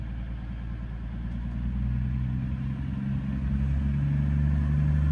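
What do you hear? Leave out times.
CrossCountry Class 221 Super Voyager diesel-electric train running into the station with a rising rush of wheel and engine noise. After a sudden drop, its underfloor diesel engines run steadily.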